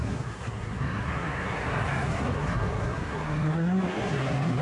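BMW 435i's turbocharged inline-six with its new exhaust, driving up and past with a steady low rumble that grows louder. The engine note rises briefly as it accelerates about three seconds in.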